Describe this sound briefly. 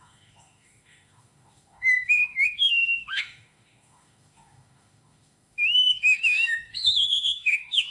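Oriental magpie-robin of the white-bellied kacer poci form singing in four loud bursts of quick, rapidly rising and falling phrases.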